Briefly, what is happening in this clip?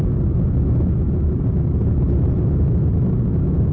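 Loud, steady low rumble of wind and road noise inside a moving car.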